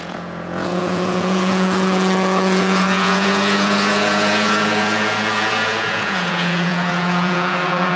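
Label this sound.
race car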